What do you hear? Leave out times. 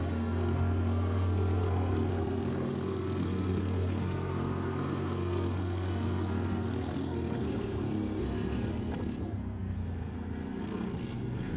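Several small stock garden-tractor engines running and revving, with a steady low drone whose pitch rises and falls now and then.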